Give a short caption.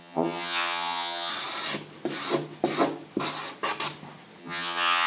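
Large permanent marker drawn across paper, its felt tip rubbing on the sheet in irregular short strokes and a few longer sweeps with brief pauses between them.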